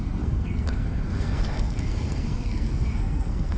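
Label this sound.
bird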